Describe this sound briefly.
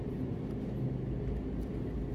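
Steady low machine hum of supermarket cooling equipment in a refrigerated dairy aisle.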